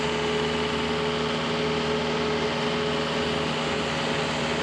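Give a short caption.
Motorboat engine running steadily at speed while towing a wakeboarder, under a constant rushing hiss.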